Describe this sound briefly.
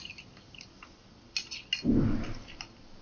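Steel spoon clinking and scraping against a ceramic bowl while stirring a thin sauce.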